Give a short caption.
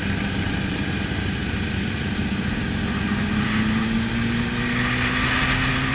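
Motorcycle engine running at low, fairly steady revs, heard from on board, with other motorcycles riding close alongside.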